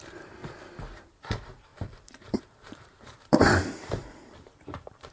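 Plastic spatula pressing down and scraping a moist bread-dumpling mass in a plastic mixing bowl: scattered soft taps and scrapes, with one louder scrape a little past the middle.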